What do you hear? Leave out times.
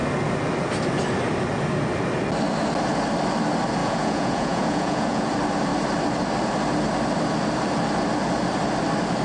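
Steady loud cabin noise of a four-engine jet airliner in cruise flight, engine and airflow noise with a faint steady hum.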